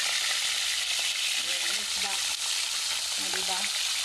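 Espada (hairtail) fish pieces frying in very hot cooking oil in a stainless steel pan: a steady, dense sizzle with small crackles throughout.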